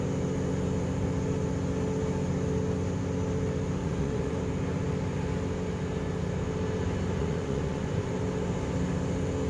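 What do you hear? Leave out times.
Bus engine and road noise heard inside the cabin while cruising along a highway: a steady drone with several constant engine tones.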